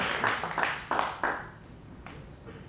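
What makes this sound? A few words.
applause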